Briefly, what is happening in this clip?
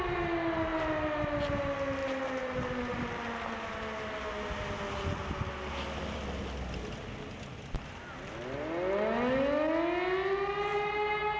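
Fire station siren of a volunteer fire brigade sounding a call-out. It winds down from its steady tone.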